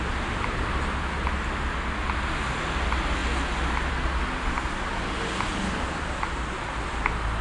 berlin, bülowstr, traffic signs
soundmap d: social ambiences/ listen to the people - in & outdoor nearfield recordings
Berlin, Germany